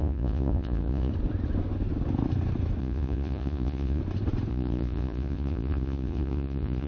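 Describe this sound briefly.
Enduro dirt bike engine running loud and continuously, its pitch rising and falling as the throttle is opened and eased.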